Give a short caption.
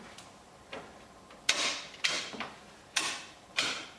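Fold-up wall bed being swung up into its cabinet: a run of sharp knocks and clicks from the frame and its fold-away legs.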